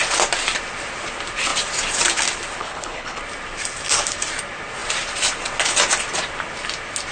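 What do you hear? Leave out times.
Masking tape being peeled off the body of an old clothes iron: a series of short, faint tearing and crinkling sounds.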